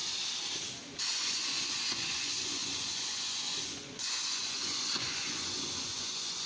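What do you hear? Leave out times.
CNC plasma cutter's torch cutting aluminium.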